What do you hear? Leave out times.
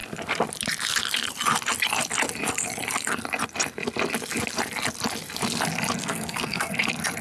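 Close-miked crunching and chewing of a deep-fried, breadcrumb-coated cheese roll pork cutlet, the crisp crust crackling with each bite.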